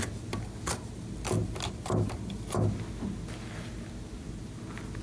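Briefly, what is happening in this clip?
Hands handling a plastic piping bag and packaging over a glass dish of slime.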